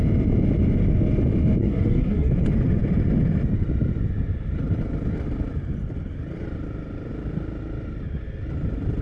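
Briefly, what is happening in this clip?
Honda CRF250 Rally's single-cylinder engine running as the bike rides along a gravel track, mixed with rumbling wind and road noise on the bike-mounted microphone.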